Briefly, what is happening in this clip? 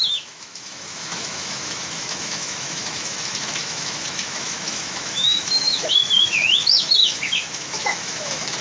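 Young caged oriental magpie-robin (kacer) singing short runs of quick chirping, twittering notes.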